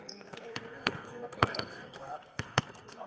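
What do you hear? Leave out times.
Basketballs bouncing on a hardwood court in a large arena.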